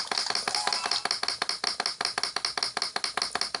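Rapid, evenly spaced clicking, about eight clicks a second, with no speech over it.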